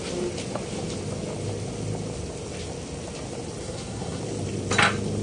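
Pot of pork and broth boiling hard, a steady bubbling with a low hum under it. Two sharp clicks about half a second apart come near the end.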